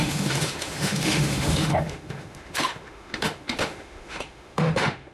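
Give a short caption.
Plastic PC case panels being scrubbed with a sponge and brush in a stainless steel sink of soapy water: rubbing, sloshing and dripping water, with scattered sharp knocks of plastic against the steel sink.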